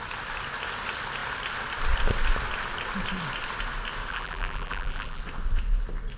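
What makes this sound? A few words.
applause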